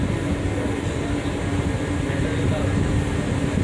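Steady low hum of a small tour boat's motor underway, with a faint steady tone over it.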